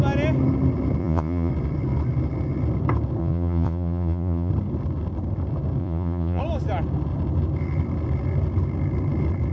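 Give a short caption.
Steady rumble of bicycle tyres rolling on a gravel path and wind on the microphone while riding, with a few short high chirps now and then.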